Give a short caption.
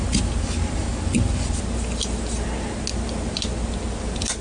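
Plastic LEGO Technic parts clicking as pins are snapped into holes and pieces are handled and fitted together: sharp, irregular clicks.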